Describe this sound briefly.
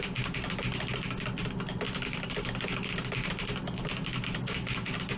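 Continuous fast typing on an EVGA Z10 mechanical keyboard with Kailh brown switches.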